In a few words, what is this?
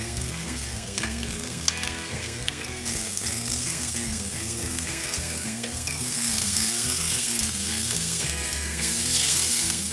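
frying meat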